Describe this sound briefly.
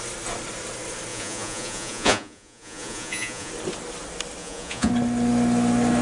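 Microwave oven running while it cooks an ear of corn on the cob.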